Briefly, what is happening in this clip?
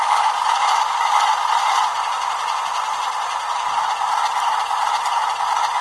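Bachmann Sound Value HO-scale Alco RS-3 model locomotive's sound decoder playing a steady diesel engine running sound through its small onboard speaker. The engine sound is thin, with little low rumble, and some mechanical rattle of the model moving slowly along the track runs under it.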